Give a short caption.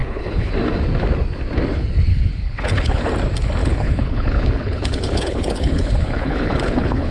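Mountain bike being ridden downhill on a dirt trail: heavy wind rush on the microphone over rolling tyre noise, with a few sharp clacks and rattles from the bike over bumps.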